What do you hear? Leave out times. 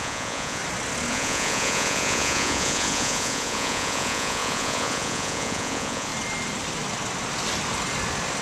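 Steady road traffic noise at a busy city crossing.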